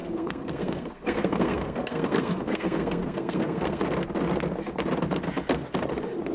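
Hurried footsteps on pavement with a wheeled suitcase rolling behind: a continuous rumbling rattle with irregular sharp taps through it.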